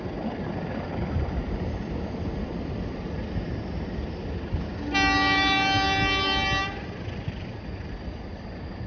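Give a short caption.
Passenger train rumbling as it pulls away.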